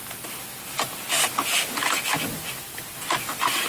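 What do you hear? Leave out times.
Scattered light clicks and taps, about a dozen, as a hand touches the plastic centre console, seat-heater buttons and gear lever of a car.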